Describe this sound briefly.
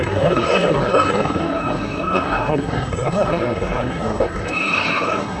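Gazelle helicopter flying a display pass.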